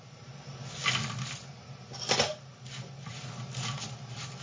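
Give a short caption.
Banana turon frying in oil and melted sugar in a pan: steady sizzling and crackling.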